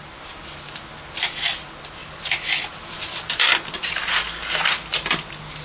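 Kitchen knife cutting tomatoes on a plastic cutting board, with hands pushing the tomato pieces together: a string of short clicks and scrapes starting about a second in, loudest about the middle.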